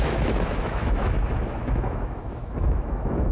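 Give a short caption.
A low steady rumble with faint held tones.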